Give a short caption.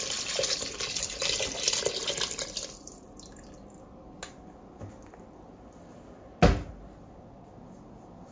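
Water poured from a pitcher into an Instant Pot's steel inner pot over freshly sautéed vegetables.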